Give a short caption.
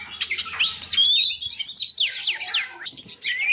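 Oriental magpie-robin (kacer) singing in breeding condition.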